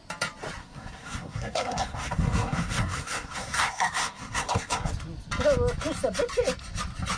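Flat metal spatula scraping and tapping on a domed iron saj griddle as thin flatbread is worked and turned: a quick run of rasping strokes.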